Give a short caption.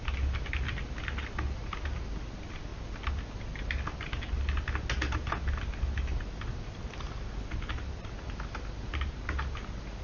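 Typing on a computer keyboard: keys clicking in quick irregular runs with short pauses between them.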